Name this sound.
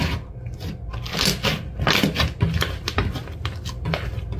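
slime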